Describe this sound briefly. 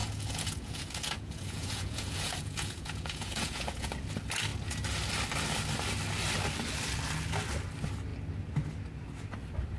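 Plastic bubble-wrap packaging being handled, crinkling in intermittent rustles, with a few sharp clicks.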